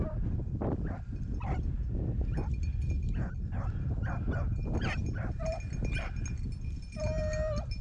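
A pack of rabbit hounds baying and yelping over and over while running a rabbit's trail, with one longer drawn-out bawl near the end. A steady low rumble sits underneath.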